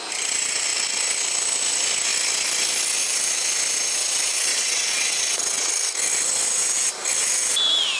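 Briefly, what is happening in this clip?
Angle grinder with a grinding disc spinning up with a rising whine.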